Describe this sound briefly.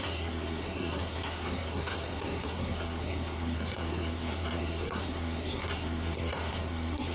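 Wooden spatula stirring camel meat and chopped tomatoes in a stone-coated frying pan, with frequent short knocks and scrapes against the pan over a steady sizzle. A steady low hum runs underneath.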